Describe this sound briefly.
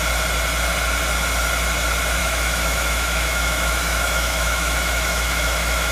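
Handheld electric hot-air blower running steadily over wet epoxy resin: a continuous rushing of air with a steady fan whine.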